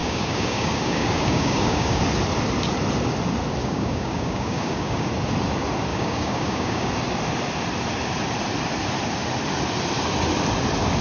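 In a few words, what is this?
ocean waves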